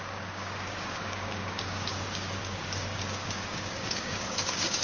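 A dog running across a lawn, with light, quick high clicks and jingles from its movement that come sparsely at first and grow denser near the end.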